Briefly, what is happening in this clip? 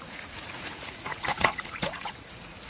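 Irregular splashes and sloshing of water from handling a fishing net and catch in a lake, over a steady high-pitched insect drone.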